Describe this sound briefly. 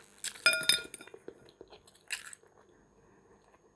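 Metal fork clinking against a ceramic bowl of macaroni.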